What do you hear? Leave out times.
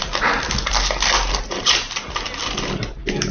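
Foil wrapper of a Panini trading-card pack crinkling and crackling as it is peeled and torn open by hand.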